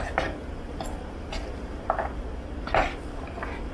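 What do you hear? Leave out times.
Wooden chopsticks clicking and scraping against a plate while tossing and mixing a heap of sauced black noodles.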